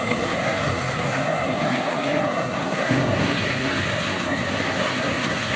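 PrimeTech PT600 tracked forestry mulcher at work: its diesel engine runs steadily while the front mulching head grinds into the ground. About three seconds in, the low engine hum shifts and grows stronger.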